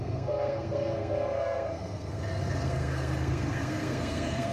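Norfolk Southern freight train's diesel locomotives passing close, their air horn sounding a chord about half a second in for roughly a second and a half, with short breaks, as the warning for the grade crossing. A steady low engine rumble continues under and after the horn.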